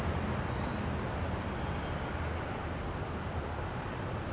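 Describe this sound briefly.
City street traffic noise: a steady low rumble of passing cars and trucks.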